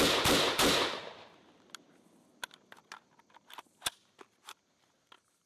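Rifle fired three times in quick succession, about a third of a second apart, very loud with a tail that dies away over about a second. Scattered light clicks and taps follow.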